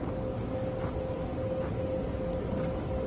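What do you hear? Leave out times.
Car wash air dryer blowers running: a steady, loud rush of air with a constant tone through it, heard from inside the car.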